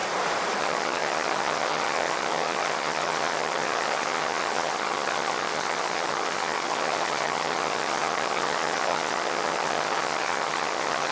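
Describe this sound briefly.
A shallow stream running over rocks, with a steady, unbroken rush of water.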